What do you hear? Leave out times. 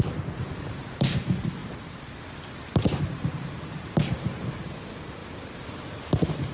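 Soccer ball kicked over and over at a rebound kick wall.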